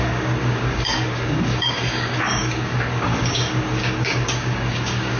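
Spoons clinking and scraping against bowls while people eat noodle soup: a string of irregular, sharp clinks, some with a brief ringing tone, over a steady low hum.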